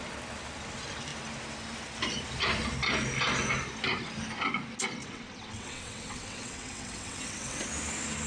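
Several sharp knocks and clatters between about two and a half and five seconds in, as parts such as a spin-on fuel filter are handled at a diesel generator engine. Under them runs a steady low machinery hum, and near the end a high whine rises and then holds.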